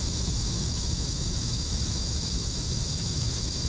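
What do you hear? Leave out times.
Wind buffeting the microphone, a steady rumbling noise, under a constant high-pitched hiss.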